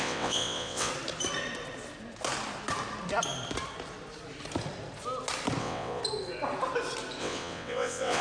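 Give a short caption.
Badminton doubles rally in a large sports hall: sharp, irregular racket strikes on the shuttlecock and players' footwork on the court floor, echoing in the hall.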